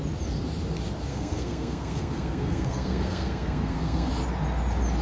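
Walking on a muddy woodland path: footsteps and rustle over a low steady rumble, with short high bird chirps about once a second.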